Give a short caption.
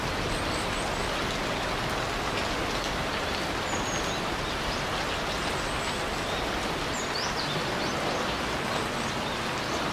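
Steady rain falling: an even hiss of many drops.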